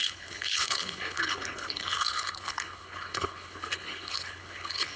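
A person biting and chewing a crunchy snack close to the microphone: sharp crunches, the loudest about half a second in, then quieter crunching in bursts.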